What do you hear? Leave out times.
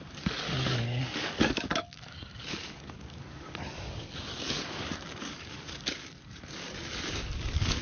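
Close, irregular rustling and crinkling of clothing and handled gear right against the microphone, with scattered small clicks and scrapes.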